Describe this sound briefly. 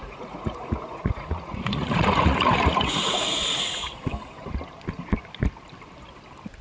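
Scuba diver breathing underwater through a regulator.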